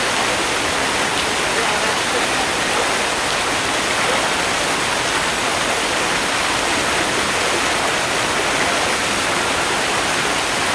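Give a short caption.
Steady rush of flowing water, an even, unbroken hiss that holds at one level throughout.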